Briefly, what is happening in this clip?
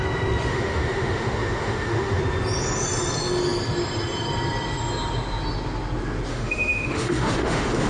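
Metro train braking into a station.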